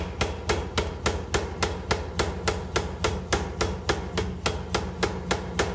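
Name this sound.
power hammer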